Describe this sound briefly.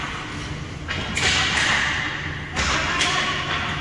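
Hockey play.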